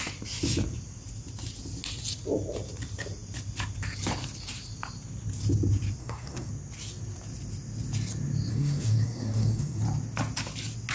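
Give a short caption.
A square of origami paper being folded and creased by hand on a wooden table: faint rustling and crinkling with scattered sharp crackles as creases are pressed.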